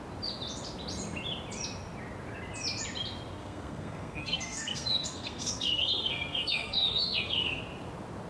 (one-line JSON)
{"title": "Rue des Amidonniers, Toulouse, France - Amidonniers Birds", "date": "2022-05-07 15:03:00", "description": "birds, bicycle, walker\nin the background the sound of the river, road and city\nCaptation : ZOOMH4n", "latitude": "43.61", "longitude": "1.42", "altitude": "136", "timezone": "Europe/Paris"}